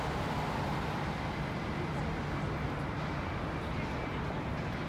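Steady city traffic noise with a constant low hum.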